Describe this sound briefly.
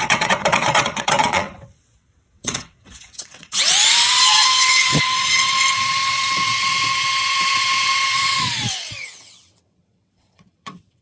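Rustling, clattering handling noise.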